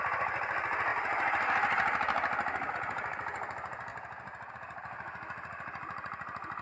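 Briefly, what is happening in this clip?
Two-wheel walking tractor (power tiller) with a single-cylinder diesel engine running steadily under load as it drags a levelling ladder across a ploughed field.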